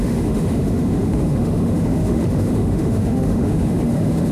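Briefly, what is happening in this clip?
Jet engines of a Boeing 737, heard from inside the cabin over the wing.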